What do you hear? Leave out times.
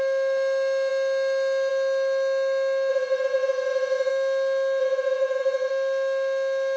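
Sentry 14V outdoor warning siren sounding its steady Alert signal: one loud tone held at a single pitch throughout, with no rise or fall.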